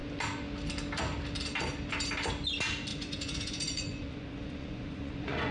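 Metal clanking and ringing knocks as the door clamps of a yarn-steaming autoclave are loosened with an iron bar, with a brief grating sound near the end, all over a steady hum.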